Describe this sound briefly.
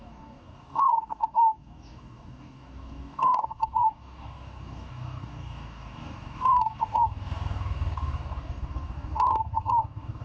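Local zebra dove (perkutut) cooing.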